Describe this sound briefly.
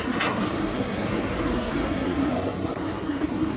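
Komatsu PC200 excavator at work: its diesel engine runs steadily while the steel bucket clanks and knocks on rock and dirt.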